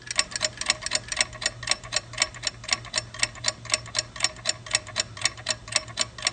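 Ticking of a Lux Mystery Rotary Clock's spring-wound movement, out of its case, with its balance wheel running: rapid, even ticks, about five a second.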